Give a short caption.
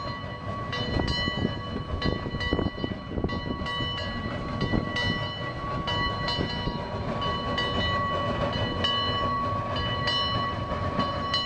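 Geared steam locomotive working hard as it pulls away, its exhaust chuffing in quick beats.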